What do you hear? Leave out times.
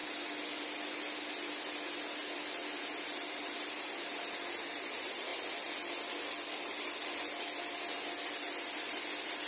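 High-speed bobbin braiding machines running together, making a loud, steady mechanical hiss and clatter with a constant hum underneath.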